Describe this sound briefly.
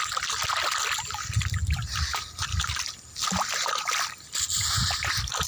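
Shallow water sloshing and splashing.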